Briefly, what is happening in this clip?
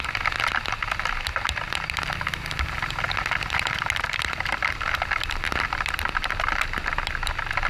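Heavy rain hitting the camera on a moving motorcycle: a dense, steady run of sharp drop clicks over a rain hiss.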